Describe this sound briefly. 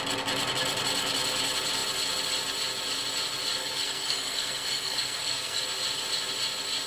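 Metal lathe running, with a boring bar cutting the inside of a cast iron flywheel.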